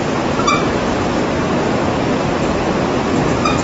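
Dry-erase marker squeaking on a whiteboard while writing: two short, high squeaks, one just under a second in and one near the end, over quiet room hum.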